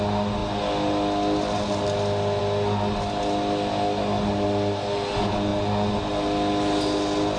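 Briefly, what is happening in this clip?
CNC milling spindle driving a four-flute end mill through 4140 steel at high speed, pocketing: a steady pitched machining hum of several held tones over cutting noise, breaking off briefly a few times as the cut changes.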